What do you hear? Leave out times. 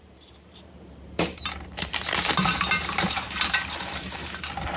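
Reformed gym chalk hearts crunching and crumbling as hands squeeze and break them into powder.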